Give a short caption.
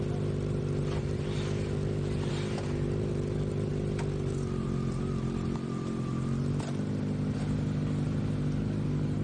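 Motorcycle engine idling steadily close by.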